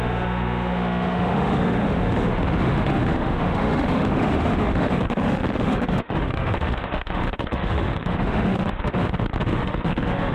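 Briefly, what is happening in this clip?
Small FPV racing quadcopter's brushless motors and propellers, heard on board.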